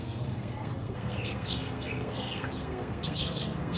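Small birds chirping: a quick series of short, high chirps that begins a little over a second in and goes on in clusters.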